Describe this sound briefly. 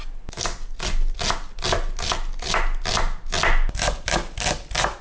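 Chef's knife chopping leeks on a wooden cutting board.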